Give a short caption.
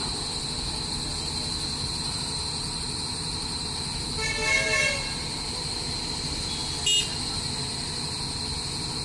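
Doosan crawler excavator's diesel engine running steadily, with a few sharp knocks.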